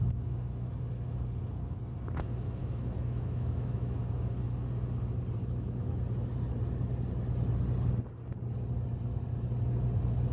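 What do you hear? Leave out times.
Steady drone of a Dash 8-300's turboprop engines and propellers heard from inside the cabin, dominated by a strong low propeller hum.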